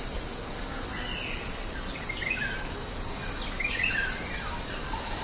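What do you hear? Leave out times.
A steady high-pitched insect chorus.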